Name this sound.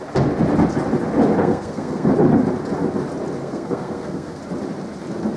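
thunder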